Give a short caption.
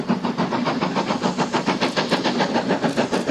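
Steam locomotive working hard at the head of a train, its rapid exhaust beats growing steadily louder as it approaches.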